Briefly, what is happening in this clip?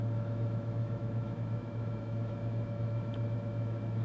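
Steady low mains hum with a faint, constant higher tone above it, unchanging throughout.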